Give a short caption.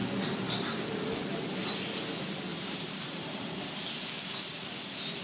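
Beef burger patties sizzling steadily on a flat-top griddle, moved about with a metal spatula.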